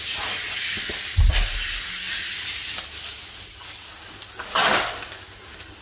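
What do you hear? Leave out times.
Paintbrush strokes on a plastered window reveal: irregular scratchy swishes of the bristles brushing paint along the edge.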